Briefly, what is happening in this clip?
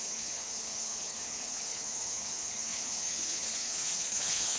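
Steam cleaner jetting steam from a floor wand onto carpet: a steady hiss over a constant machine hum, the hiss swelling several times as the wand is worked.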